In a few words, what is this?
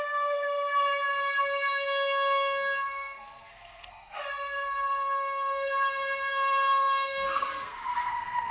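air horn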